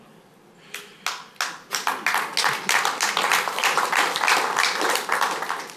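Audience applauding: a few scattered claps about half a second in, building into full applause, then dying away near the end.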